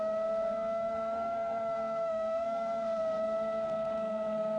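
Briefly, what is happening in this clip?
Long-range FPV quadcopter's motors and propellers whining in flight at a nearly steady pitch.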